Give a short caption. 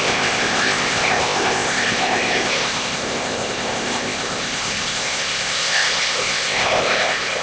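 Pressure-washer lance spraying a continuous jet of water onto a van's bodywork, rinsing off the foam: a steady, loud hiss that swells a little as the spray moves over the panels.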